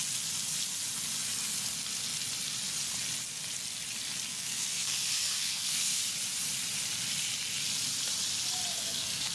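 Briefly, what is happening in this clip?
Trout frying in olive oil in a pan, sizzling steadily as it browns.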